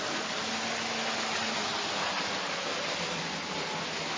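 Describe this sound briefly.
Model railway Black Five steam locomotive running on track: a steady whir from its small electric motor and wheels on the rails.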